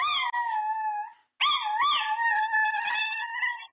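Chihuahua howling: two long howls with a short break between them, each rising at the start and then held at one high pitch.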